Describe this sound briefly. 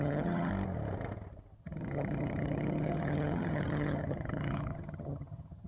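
Quad bike (ATV) engine revving hard in three long surges.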